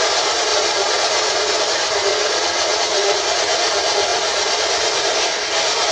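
Spirit box (PSB11) playing a steady hiss of radio static through a small speaker, waiting for a spirit's answer.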